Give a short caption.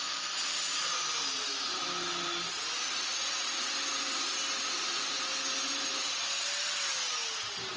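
Small corded electric grinder cutting into the steel core of a transformer to free its copper coils. Its high whine sags in pitch each time the cut loads the motor and recovers when eased off, several times over.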